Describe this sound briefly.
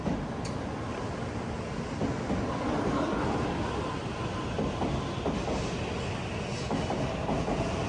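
N700-series Shinkansen train pulling out past the platform, its cars sliding by at gathering speed with a steady running noise of wheels on rail.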